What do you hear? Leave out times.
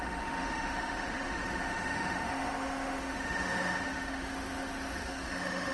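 Roban AS350 scale RC helicopter flying and hovering: a steady whine of its motor and rotors with several held tones, swelling louder and easing off a few times as it moves nearer and farther.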